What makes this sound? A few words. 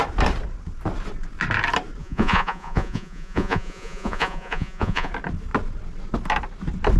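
knocking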